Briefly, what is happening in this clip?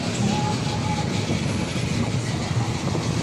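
Steady street traffic noise: cars, vans and a truck running along a city road, a continuous rumble with no single event standing out.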